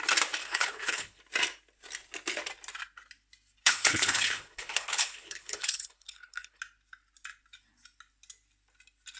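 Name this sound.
plastic toys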